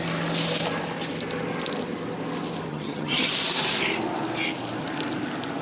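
Dry fallen leaves rustling and crackling in small scattered bursts, with a louder rush of rustling about three seconds in.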